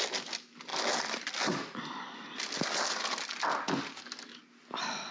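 Baking parchment crinkling and rustling as a roasted pumpkin half is turned over on a metal sheet pan, with a few sharp knocks against the tray.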